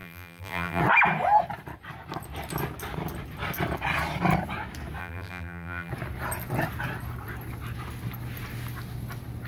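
Dogs playing and chasing: one dog gives a single loud bark about a second in, followed by softer scattered yips and panting.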